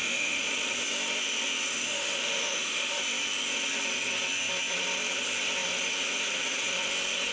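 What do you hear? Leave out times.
A handheld power tool running steadily at high speed while cutting into a steel flywheel.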